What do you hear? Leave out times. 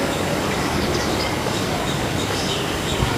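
Outdoor ambience.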